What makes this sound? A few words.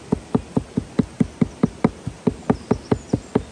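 cleaver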